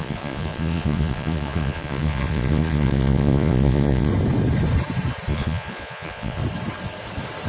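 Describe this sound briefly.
Wind buffeting the microphone over the running engine of a moving vehicle.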